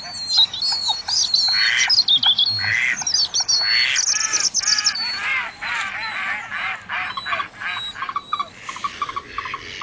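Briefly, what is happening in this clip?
Several birds singing and calling at once.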